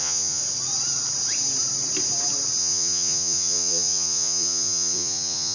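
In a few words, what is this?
insects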